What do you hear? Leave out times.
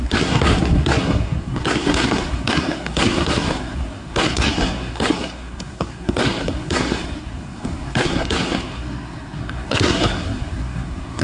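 Phantom Scatter Bugs low-noise 200-gram firework cakes firing.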